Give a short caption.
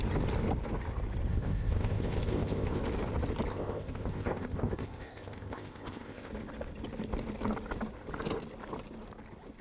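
Mountain bike riding down a rough trail: wind buffeting the camera microphone, with the bike clicking and rattling over the ground.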